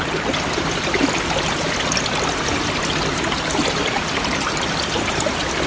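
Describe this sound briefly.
Shallow water flowing in a thin sheet over ice, a faint steady trickling rush with a few small ticks scattered through it.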